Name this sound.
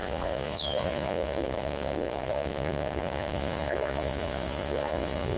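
water splashing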